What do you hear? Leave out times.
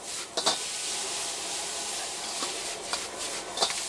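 A metal ladle scraping and stirring noodles around a wok, with a few sharp knocks of the ladle against the pan, over a steady hiss from the high gas flame under the wok.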